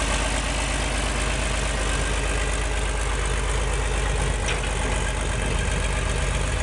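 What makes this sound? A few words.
tractor engine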